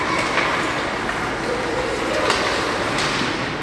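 Ice hockey game ambience in an arena: a steady wash of crowd chatter and skating noise, with a few sharp clacks from play on the ice.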